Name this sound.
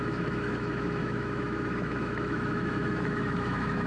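forklift engine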